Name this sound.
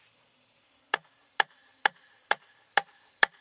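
mallet and chisel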